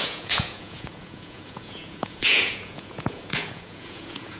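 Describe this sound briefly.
Hands massaging a bare arm and shoulder.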